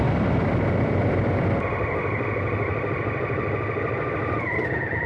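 Motorcycle engine running under way with rushing wind noise, which eases about one and a half seconds in as the bike comes into town traffic. A steady high tone joins at about the same point and steps down in pitch about four and a half seconds in.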